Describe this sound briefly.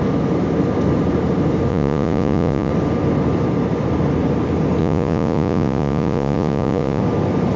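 Cabin noise inside an Airbus A320-family jetliner in flight: the steady drone of the jet engines and rushing airflow, heard from a seat over the wing, with a faint steady whine above it.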